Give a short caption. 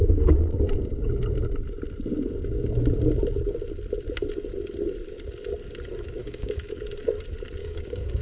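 Muffled underwater sound from a camera below the surface: a steady low rush of moving water, with a few sharp clicks.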